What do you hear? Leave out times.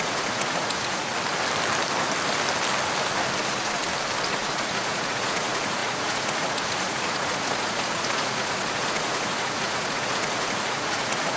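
Heavy rain falling steadily: a dense, even hiss of rain on surfaces, with scattered individual drop taps.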